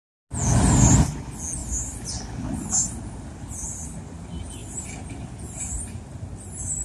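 Road traffic with a short loud rush of a passing vehicle about half a second in, then a low steady rumble of the street under a run of short, high-pitched chirps repeating roughly once a second.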